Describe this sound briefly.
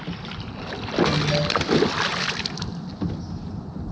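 Handling noises aboard a fishing kayak.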